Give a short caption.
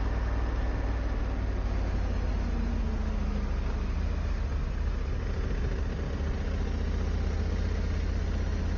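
Honda Africa Twin CRF1100L's parallel-twin engine running under way with wind and road noise.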